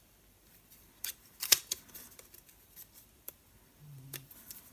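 A few sharp clicks and light taps, the loudest about one and a half seconds in, from a thin metal pick tool and a vellum die-cut butterfly being handled while a clear adhesive dot is fitted.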